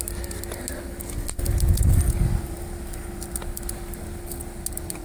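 Wood fire crackling in an open clay chulha, a scatter of small sharp pops. About one and a half seconds in there is one sharp crack, followed by a brief low rumble that is the loudest thing heard.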